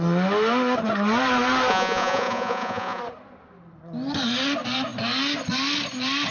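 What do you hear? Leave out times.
Rotary engines of drift cars at full throttle. First a Mazda RX-7's rotary revs up and down through a drift, with tyres squealing.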